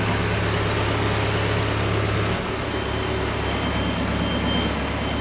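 Engine of a boom machine running with its hydraulic system working. Its low hum drops a little about two and a half seconds in, while a thin high whine slowly falls in pitch. The hydraulics had kept cutting out, which the owner puts down to a chafed wire, and they are working again at this moment.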